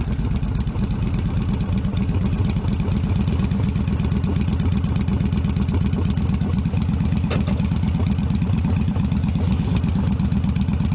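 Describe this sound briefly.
Yamaha V Star 1300 (XVS1300) V-twin motorcycle on loud drag pipes, pulling away and riding along at a steady pace.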